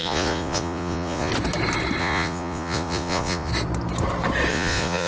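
Steady low hum inside a car, with a few faint clicks and rustles from handling a plastic water bottle.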